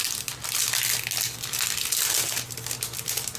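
Plastic wrapper of a Magic: The Gathering Onslaught booster pack crinkling as it is torn open and pulled apart. It is a run of crackles lasting about three seconds, loudest around the middle and again near the end.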